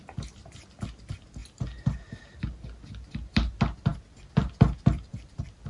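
Wooden craft stick stirring acrylic paint into a PVA pouring-medium mix in a plastic cup. It makes faint, irregular soft clicks and taps, about three a second, as the stick knocks and scrapes against the cup.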